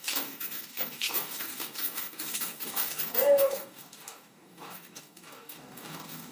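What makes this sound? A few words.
dog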